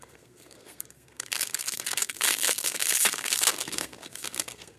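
Baseball card pack wrapper crinkling as it is torn open and peeled off the cards, beginning about one and a half seconds in and stopping shortly before the end.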